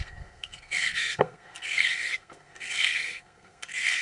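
Hand peeler scraping strips of skin off a raw carrot, in rasping strokes about one a second.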